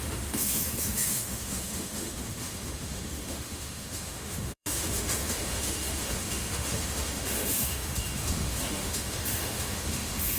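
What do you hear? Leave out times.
Freight train of tank cars rolling steadily past, the steel wheels clacking over rail joints, with brief high-pitched wheel squeals now and then.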